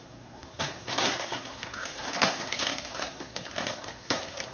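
A brown paper bag rustling and crinkling in irregular bursts as a cat pushes its way inside it.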